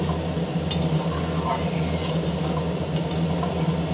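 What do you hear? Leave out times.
A metal spatula stirring and scraping fish-head rice mixture in an aluminium wok, which sizzles as it fries, with small clinks of the spatula on the pan.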